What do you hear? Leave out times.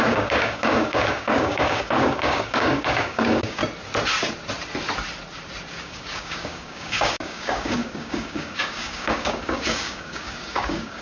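A thin wooden rolling pin rolls dough out on a wooden board.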